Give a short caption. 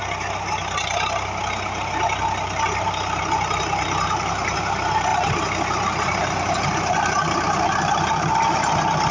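Swaraj 855 FE tractor's diesel engine running steadily while pulling a rotary tiller through a field.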